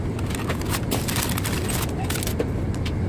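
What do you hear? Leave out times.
Steady low rumble of background noise, with short bouts of metallic scraping and clicking, four of them, as piston rings are worked by hand onto a Caterpillar 3406C diesel piston.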